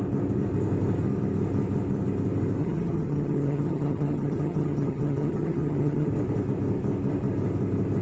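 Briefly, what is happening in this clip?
Turbocharged Mazda engine in a Nissan Champ 1400 bakkie idling steadily.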